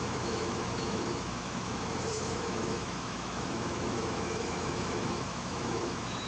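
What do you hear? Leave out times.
Vertical milling machine running.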